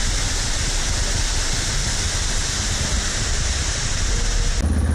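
Small waterfall pouring into a pool: a steady, loud rush of falling water. Near the end it cuts abruptly to a motorcycle engine running.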